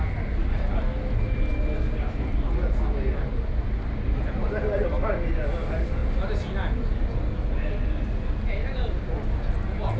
Traditional temple festivals, Binaural recordings, Zoom H6+ Soundman OKM II
Zhongzheng District, Taipei City, Taiwan